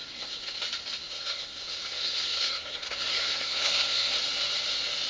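Sausages frying in a pan: a steady sizzle that starts just after the beginning and grows louder.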